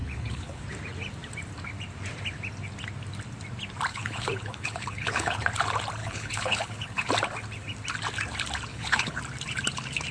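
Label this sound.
duck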